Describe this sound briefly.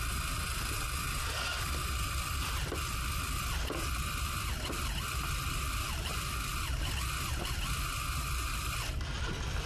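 Small electric motors and hydraulic pump of a radio-controlled model wheel loader whining steadily, swelling in a few louder surges as it works its bucket, with scattered sharp clicks.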